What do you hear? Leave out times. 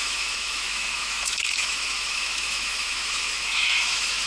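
A small river babbling over stones: a steady, even water sound, with a few faint short clicks and rustles here and there.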